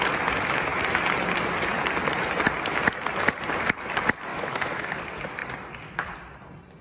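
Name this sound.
applause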